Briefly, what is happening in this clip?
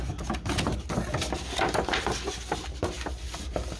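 Folded paper poster being unfolded by hand.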